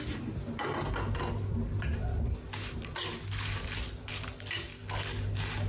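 Metal spoon stirring dry red chillies in a non-stick frying pan, scraping and clinking against the pan in irregular strokes with a few sharper clanks, as the chillies are dry-roasted.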